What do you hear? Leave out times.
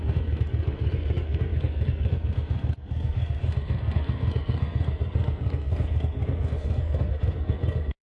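Ducati V-twin motorcycle engine idling steadily while the bike stands still.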